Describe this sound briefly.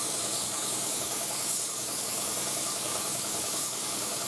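Binks Model 7 siphon-feed spray gun hissing steadily as it sprays single-stage acrylic urethane paint.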